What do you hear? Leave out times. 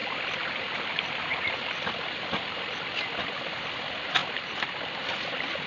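Steady running water, an even rushing sound.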